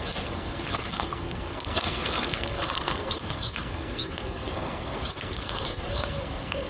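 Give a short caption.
Birds calling: quick high chirps in short runs of two to five.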